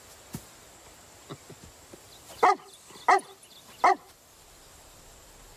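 A dog barks three times, short sharp barks about two-thirds of a second apart, in the middle of the stretch, calling for attention.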